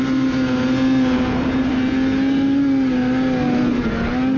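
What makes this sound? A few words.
snowmobile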